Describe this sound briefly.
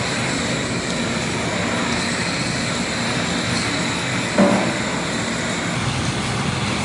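Water running steadily into a stainless-steel tank where cut tofu blocks soak in cold water, a steady rushing hiss.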